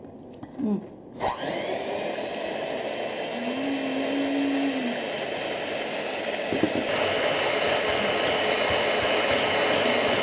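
Electric hand mixer (TSK-9401C) running, its twin beaters whipping egg whites and sugar for a meringue in a stainless steel bowl. It starts about a second in, and its sound steps up, a little louder and brighter, about six and a half seconds in.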